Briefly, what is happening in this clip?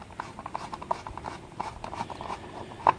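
Screwdriver working at the plastic case of a Magellan GPS NAV 1000M receiver during its teardown: faint, scattered small clicks and scratches of metal on plastic.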